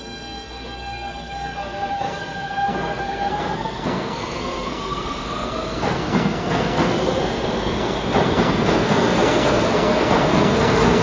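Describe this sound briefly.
R160B subway train with Siemens propulsion pulling out of the station.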